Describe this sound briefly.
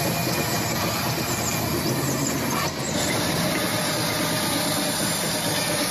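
Band saws cutting wood. First a large log band saw rips through a log with a loud, dense rasp.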